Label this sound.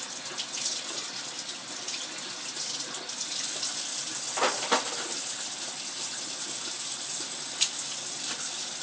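faucet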